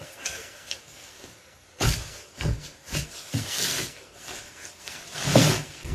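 A cloth rustling and soft knocks against an enamel bowl as the cloth is laid over a bowl of covered dough and tucked in around it. The sound comes in several short bursts starting about two seconds in, the loudest near the end.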